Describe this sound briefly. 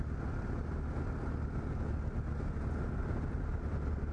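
Yamaha XT 660Z Ténéré's single-cylinder engine running steadily while riding along at speed, under a continuous rush of wind noise.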